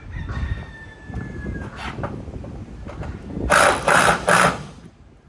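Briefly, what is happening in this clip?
Power drill driving screws into metal roofing sheets in several short bursts.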